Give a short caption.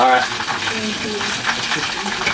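Hot cooking oil sizzling steadily in a frying pan, with many small crackles, after breaded chicken has been fried in it.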